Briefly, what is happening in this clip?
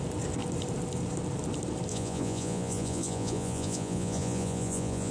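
Pet rat gnawing at the shell of a dyed Easter egg: scattered small clicks and scratches of teeth on shell and paws shifting on the wire cage floor.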